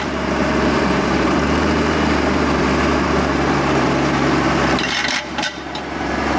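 John Deere 1110D forwarder's diesel engine running steadily as the tracked bogie wheels roll, with a few sharp cracks a little after four and a half seconds in.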